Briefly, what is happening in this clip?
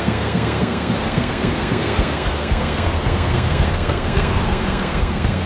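Steady loud rush of sea water and air past a moving boat, with the low steady drone of its engine underneath.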